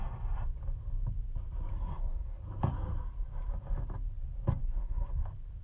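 Underwater ambience: a steady low rumble of moving water, with a brief hiss at the start and two sharp clicks, about three seconds in and again near five seconds.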